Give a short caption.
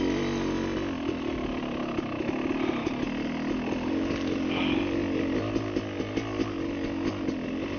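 Yamaha YZ250X two-stroke dirt bike engine running on a tight trail under constantly changing throttle.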